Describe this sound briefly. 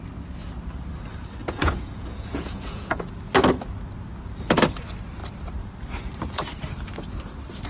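Scattered sharp plastic clicks, knocks and light rattles as a Ford Focus MK2 headlight unit is handled, its wiring connector unplugged and its old H7 dipped-beam bulb taken out.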